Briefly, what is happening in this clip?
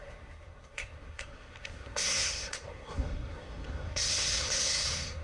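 Hard plastic clicks and scraping as an accessory head is pushed onto and handled on a Parkside PAS 4 C4 cordless screwdriver.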